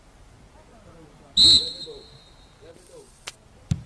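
One short, loud blast of a referee's whistle about one and a half seconds in, the signal for the penalty kick to be taken. Just before the end there is a thud as the ball is kicked.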